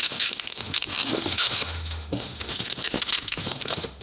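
Cardboard and plastic packaging rustling and scraping as hands rummage in an open shipping box and pull out a flat black cardboard welding mask, with many quick crackles and scrapes throughout.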